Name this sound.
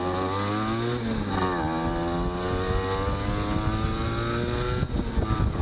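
moped engine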